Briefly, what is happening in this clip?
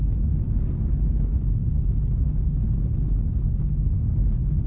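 Honda ADV160 scooter under way: its single-cylinder engine droning steadily under a heavy low rumble of wind and road noise.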